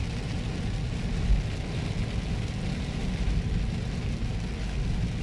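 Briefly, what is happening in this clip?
Inside a car driving through a heavy downpour: a steady rumble of engine and road noise under the hiss of rain and spray on the body and windshield.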